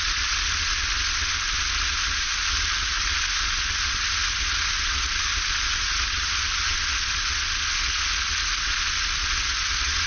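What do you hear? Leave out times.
Steady hissing cabin noise inside a light aircraft's cockpit as it taxis, with a low rumble underneath and no change in level.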